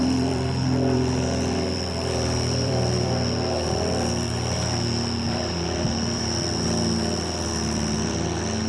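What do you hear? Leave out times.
Case International 956XL tractor's diesel engine working steadily under load while pulling a mounted plough, with a steady high whine over the engine note.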